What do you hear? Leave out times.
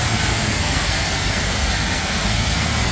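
Steady outdoor background noise: a low rumble under an even hiss.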